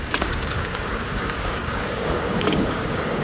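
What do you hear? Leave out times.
Bicycle rolling along an asphalt street, heard from a handlebar-mounted camera: steady tyre and road noise with a gusting low rumble of wind on the microphone, and a few sharp clicks and rattles from the bike.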